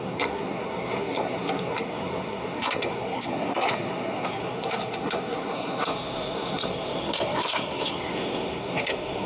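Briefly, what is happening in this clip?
JCB 3DX backhoe loader's diesel engine running steadily while the backhoe digs.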